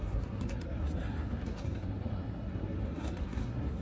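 Steady low hum of an idling car heard from inside its cabin, with faint crunching of someone chewing a crispy fried corn dog.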